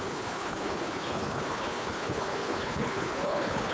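Outdoor ambience: a steady background hiss and low hum, with a few faint, short, high bird chirps.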